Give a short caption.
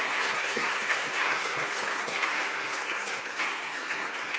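Audience applauding.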